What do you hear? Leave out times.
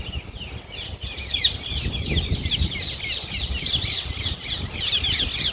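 Many birds chirping and chattering at once.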